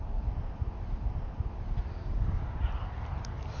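Wind buffeting an outdoor action-camera microphone: an uneven low rumble that flutters throughout.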